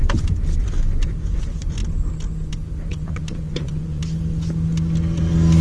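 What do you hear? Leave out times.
Car engine running under load, heard from inside the cabin.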